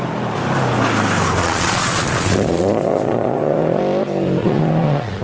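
Rally car passing close at speed with a rush of tyre and engine noise, then its engine revving hard as it accelerates away into the bend. The engine note climbs and breaks off briefly twice, like quick gear changes.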